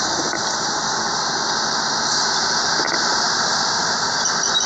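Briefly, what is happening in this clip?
Tracked self-propelled howitzer driving across a field, with a steady high-pitched squeal and a running rumble. A few light knocks come and go.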